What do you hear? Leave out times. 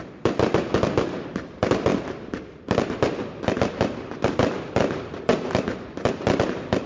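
Consumer fireworks firing in rapid succession.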